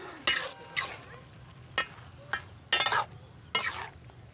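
Metal spatula scraping and knocking against a wok while soybeans, ginger and carrot are stir-fried, about six strokes spaced unevenly, with faint frying underneath.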